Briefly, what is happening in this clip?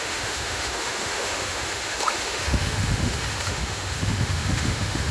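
Stream water running steadily.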